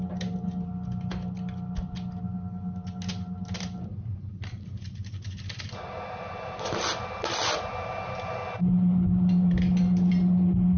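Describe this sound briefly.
Intermittent clicks and taps of small metal parts and hand tools being handled, over a steady hum that changes abruptly several times.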